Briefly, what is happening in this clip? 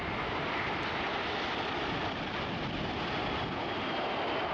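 Jet engines of a four-engined Boeing 747 and the Red Arrows' Hawk jets passing overhead in formation.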